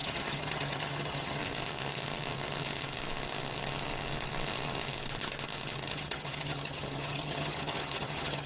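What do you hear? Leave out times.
Electric arc welding on steel: a continuous crackling, sputtering arc over a steady low hum, swelling louder a few times.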